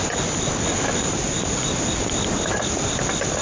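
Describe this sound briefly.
Crickets chirping steadily, with a few faint clicks.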